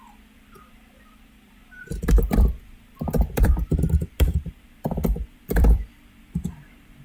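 Typing on a computer keyboard close to the microphone. Irregular keystrokes, each a sharp click with a deep thump, start about one and a half seconds in and run in quick clusters until near the end.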